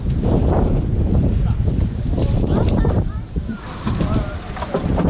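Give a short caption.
Wind buffeting the microphone, a steady low rumble.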